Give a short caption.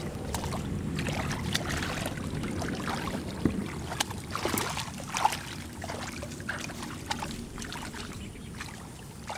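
Intermittent splashing and sloshing of shallow muddy water as hands grope through a flooded rice-field puddle for fish.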